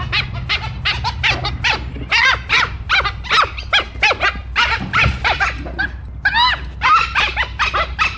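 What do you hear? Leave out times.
Dhole (Asian wild dog) calling.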